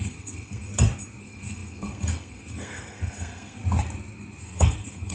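Screwdriver turning a screw out of a stove fan's metal body, with a few sharp metal clicks and knocks from the tool and the fan being handled.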